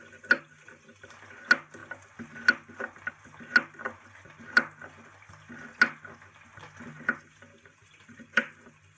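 Chef's knife dicing carrot strips on a bamboo cutting board: sharp knocks of the blade hitting the board about once a second, with lighter taps in between. Under it runs a steady sizzle of beef browning in olive oil in a frying pan.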